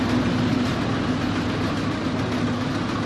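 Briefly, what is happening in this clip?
Self-propelled forage harvester running steadily in the field, a continuous engine drone with a low hum.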